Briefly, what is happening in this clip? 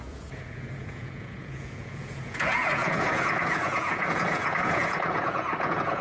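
Shantui SD16 bulldozer's diesel engine running unevenly just after a hard start in frost.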